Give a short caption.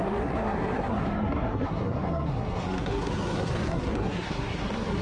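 Go-kart engine running at shifting revs under wind noise.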